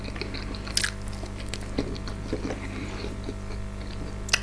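A person chewing a mouthful of boiled pelmeni and bread close to the microphone. There are two sharp clicks, about a second in and near the end; the later one matches a metal fork going into a ceramic bowl. A faint steady electrical hum sits underneath.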